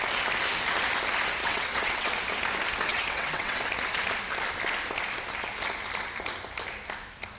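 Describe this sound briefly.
Audience applauding.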